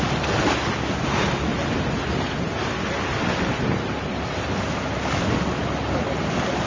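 Wind buffeting the microphone in uneven gusts over the rush of waves and water along the hull of a sailing yacht under way.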